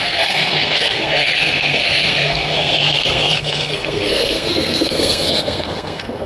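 Heavy rain hissing steadily on a wet paved street, with water splashing and streaming off a roof close by. The hiss swells through the middle and eases near the end, over a faint low hum.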